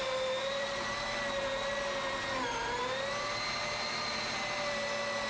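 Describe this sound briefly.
A motor-driven machine running with a steady whine.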